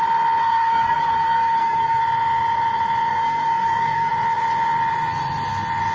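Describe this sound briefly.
Small battery-powered honey suction pump running with a steady high whine as its tube draws honey from the stingless bees' honey pots.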